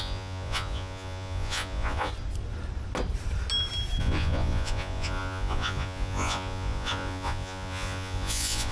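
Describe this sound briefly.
Torque wrench ratcheting and clicking on the water pump bolts of a GM LS-style engine as they are brought to 11 foot-pounds: scattered sharp metal clicks.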